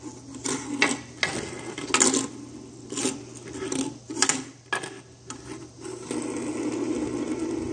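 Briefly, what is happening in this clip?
Fidget spinners whirring on a plastic tabletop, with many sharp clacks as they knock into each other and the table.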